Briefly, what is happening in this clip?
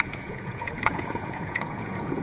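Scuba regulator exhaust bubbles heard underwater.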